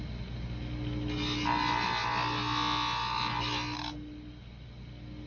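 Bench grinder running with a steady hum; about a second in, the steel claw end of an antique crate hammer is held to the wheel, giving a loud grinding hiss for under three seconds before it is pulled away.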